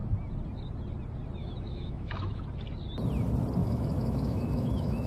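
Small birds chirping repeatedly over steady outdoor background noise, which grows louder about halfway through. There is a single light knock near the start.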